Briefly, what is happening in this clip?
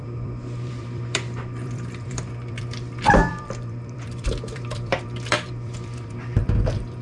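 A metal spoon scrapes and clinks against a stainless steel mixing bowl as salted, chopped cucumber relish is scraped out into a colander and pressed to drain off its liquid.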